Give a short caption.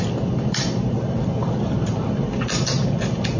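Close-miked mouth sounds of eating.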